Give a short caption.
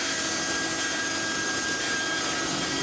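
CNC router spindles running and cutting: a steady whine with several held tones that changes abruptly a few times as the machine shown changes, with short bursts of hiss along the way.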